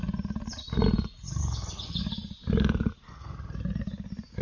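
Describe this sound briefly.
Leopard roaring and growling in a long series of short, rough calls.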